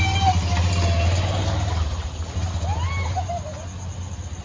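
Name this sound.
motorcycle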